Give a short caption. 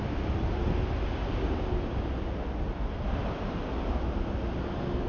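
City street traffic noise: a steady rumble of passing vehicles.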